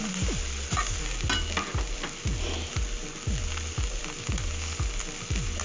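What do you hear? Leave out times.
Sliced onion, garlic and ginger sizzling in a stainless steel frying pan, stirred with a utensil that scrapes and clicks against the pan.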